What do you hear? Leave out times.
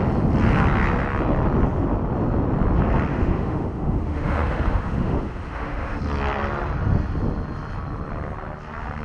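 Align T-Rex 600 electric RC helicopter flying overhead: the steady whine of its Scorpion brushless motor and rotor blades, in several even tones.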